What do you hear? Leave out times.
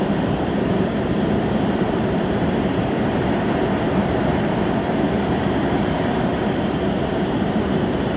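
Steady running noise of a Hokkaido Shinkansen train at speed, heard from inside the carriage.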